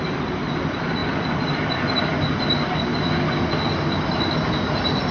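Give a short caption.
A Class 456 electric multiple unit drawing into the platform, its running noise slowly growing louder as it approaches. A thin, steady high squeal runs through it.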